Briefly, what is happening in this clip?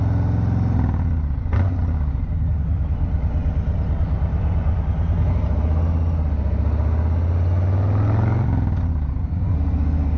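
Harley-Davidson Low Rider S's Milwaukee-Eight 114 V-twin running through a Two Brothers 2-into-1 shorty exhaust while riding.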